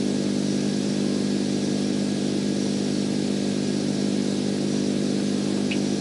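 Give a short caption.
Steady low hum under a constant hiss.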